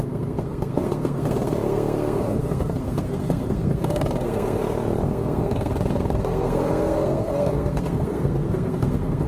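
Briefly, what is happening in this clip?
Motorcycle engine running under way, a steady drone over low wind rumble.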